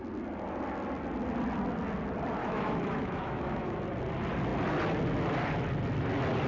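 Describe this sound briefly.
Low-flying airplane approaching at night, its engine noise a steady rushing sound that grows louder as it nears.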